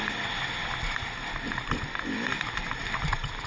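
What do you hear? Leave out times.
Enduro dirt bike engine revving up and dropping back repeatedly under changing throttle as it is ridden along a dirt trail.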